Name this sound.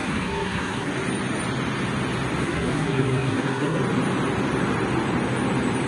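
traffic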